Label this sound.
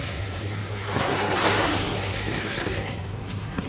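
waves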